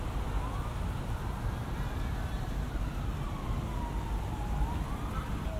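Emergency-vehicle siren wailing faintly, slowly rising and falling in pitch, over a steady low rumble.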